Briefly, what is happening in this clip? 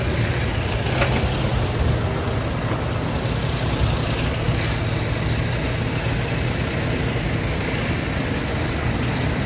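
Scania R580's V8 diesel engine idling steadily.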